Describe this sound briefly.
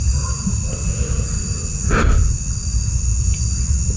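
Steady high-pitched chorus of night insects chirring in dense vegetation.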